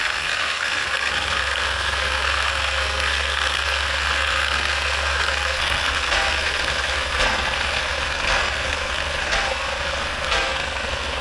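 Film projector running: a steady mechanical whir with a fast fluttering clatter. From about six and a half seconds in, a sharp click comes about once a second, in time with a countdown leader.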